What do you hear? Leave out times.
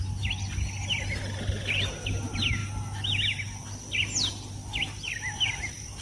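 Birds chirping in many short, quick falling calls over a steady high insect drone and a low hum.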